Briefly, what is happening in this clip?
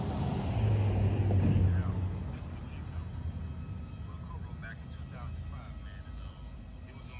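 A passing vehicle.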